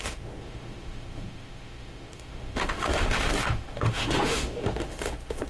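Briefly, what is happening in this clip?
Plastic wrap crinkling and tearing and cardboard rustling as sealed trading-card hobby boxes are opened and their foil packs pulled out, in several separate bursts of handling.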